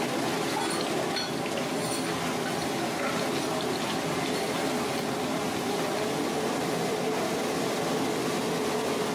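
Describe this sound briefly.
Hot oil sizzling steadily in a wok as pieces of fish deep-fry, with a few light clicks of chopsticks and a metal skimmer against the pan. A steady hum runs underneath.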